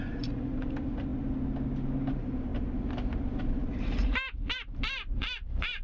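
A young child laughing hard: a run of high-pitched laugh bursts, about three a second, each rising and falling in pitch, starting about two-thirds of the way in. Before it, and under it, the steady low drone of the moving car's cabin.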